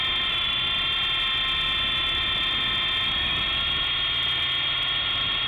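Electric motors and rotors of a 9961 Cobra RC model helicopter, heard from its onboard camera, running in flight with one damaged rotor blade. They give a loud, steady whine of several pitched tones, and a sharp knock comes right at the end as it comes down.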